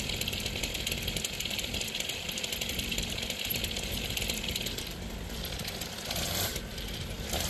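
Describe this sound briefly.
Portable sawmill running loud and steady while it saws a log.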